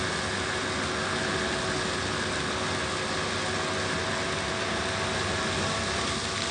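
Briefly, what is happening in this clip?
Numatic Henry Hound HHR 200 vacuum cleaner running steadily with its turbo electric power head, the brushroll sweeping over carpet covered in dirt and clumps.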